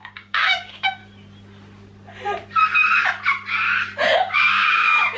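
Uncontrollable, high-pitched shrieking laughter from young women: a few short bursts at first, then after a brief lull, long, wailing laughs from about halfway through.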